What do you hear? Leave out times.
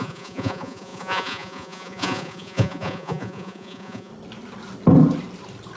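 A kitchen sink being cleaned out.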